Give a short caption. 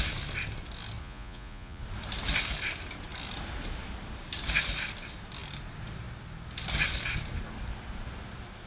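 Freshly rebuilt engine of a Mustang minibike running at a low idle.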